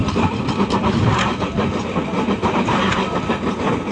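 Straw baler's engine running steadily, with irregular clicks and knocks over it.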